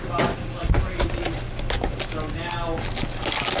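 Cardboard trading-card box and its contents being handled: light rustling and crinkling with a few sharp taps, the loudest about a second in.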